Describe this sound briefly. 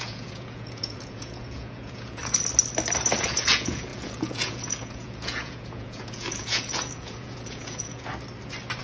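A litter of Maine Coon kittens playing: scattered light scuffles, patters and small clicks of paws and claws on a blanket and playpen floor as they wrestle and scamper, over a steady low hum.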